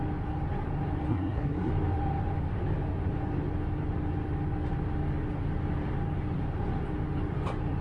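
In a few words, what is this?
train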